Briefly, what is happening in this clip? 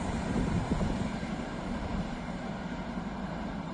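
Indian Railways express train of red LHB coaches passing close by at speed, with a loud, steady rush and clatter of wheels on the rails.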